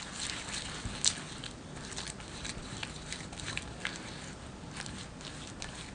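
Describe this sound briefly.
Silicone spatula stirring and scraping a soft, sticky butter-and-sugar paste in a glass bowl: faint, irregular soft clicks and smacks.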